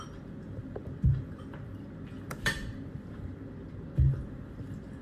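Tableware being handled on a table: two dull knocks of dishes set down, about a second in and about four seconds in, and a sharper clink of a spoon against a dish between them.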